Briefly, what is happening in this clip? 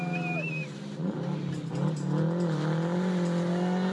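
Volkswagen Type 2 split-screen double-cab pickup doing a burnout: the engine is held at high revs.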